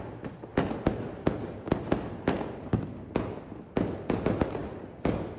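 Fireworks going off in quick succession: sharp bangs at uneven spacing, about two or three a second, with continuous crackling between them.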